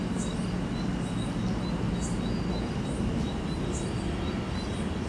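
Night insects chirping: a high chirp recurring about every one and a half to two seconds over a fainter, evenly pulsing trill, with a low steady hum underneath.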